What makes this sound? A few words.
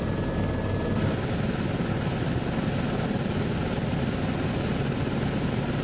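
aircraft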